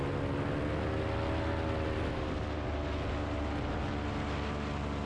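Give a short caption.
Paramotor engine and propeller running steadily in flight, its pitch slowly rising and falling again and again as the throttle is worked.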